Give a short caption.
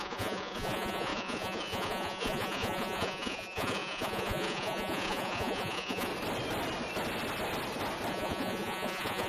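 Dense barrage of consumer fireworks: rockets and firecrackers going off in rapid, continuous bangs and crackling.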